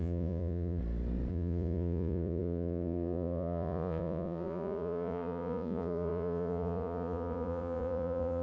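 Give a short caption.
Motorcycle engine accelerating hard.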